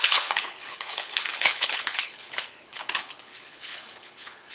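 Packaging being handled as a shipping package is opened: crinkling, rustling and quick clicks, dense for the first three seconds and then a few separate rustles.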